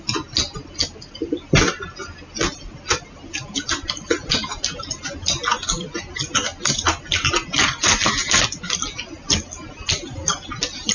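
Close-up eating sounds as seedless grapes are chewed: irregular wet clicks and smacks from the mouth, coming thickest from about five and a half to eight and a half seconds in.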